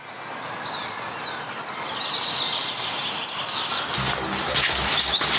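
Outdoor ambience fading in: birds chirping and trilling over a steady background hiss. A little past three and a half seconds in, a low pulsing hum joins.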